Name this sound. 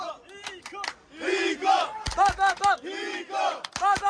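crowd chanting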